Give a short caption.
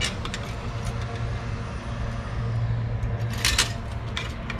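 Engine oil dipstick being handled: light metallic clicks and scrapes as it is wiped with a shop towel and slid in and out of its tube, over a low steady hum.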